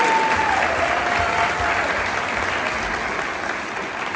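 Theatre audience applauding, the clapping slowly dying down. A thin high held tone, a whistle or cheer from the crowd, rides over it at first, drops in pitch about a second in and fades out before the two-second mark.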